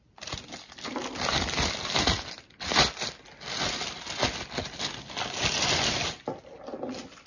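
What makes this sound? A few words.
plastic bag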